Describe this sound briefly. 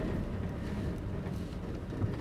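Car driving on a gravel road, heard from inside the cabin: the engine and the tyres on loose gravel make a steady rumble with a low hum.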